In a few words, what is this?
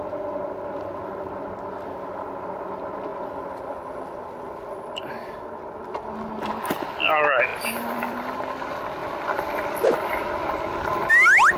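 electric bike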